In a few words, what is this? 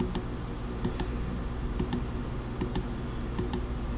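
computer mouse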